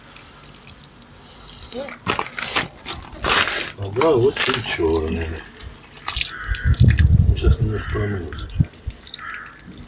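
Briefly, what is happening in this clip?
Thin stream of water trickling and dripping from an outdoor tap onto a hand and the ground, with scattered knocks.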